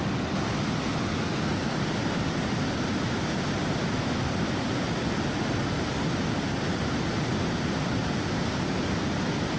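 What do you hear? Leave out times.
Kiutaköngäs rapids and waterfall on the Oulanka River: fast water rushing, loud and steady with no let-up.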